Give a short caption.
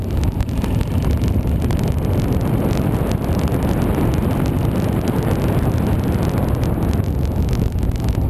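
Enduro dirt bike engine running as the bike rides along a gravel trail.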